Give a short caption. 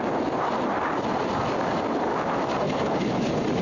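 Loud, steady wind rush on the microphone while riding a motorcycle, with the ride noise underneath.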